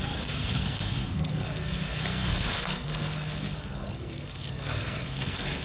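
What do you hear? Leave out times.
Clear plastic wrapping around a badminton racket crinkling and rustling as hands handle it.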